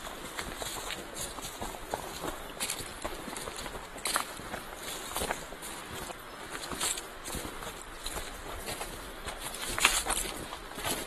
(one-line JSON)
{"title": "土板產業道路, Daren Township - mountain trail", "date": "2018-04-05 21:59:00", "description": "Follow tribal hunters walking on mountain trail, Ancient tribal mountain road, stream", "latitude": "22.44", "longitude": "120.86", "altitude": "236", "timezone": "Asia/Taipei"}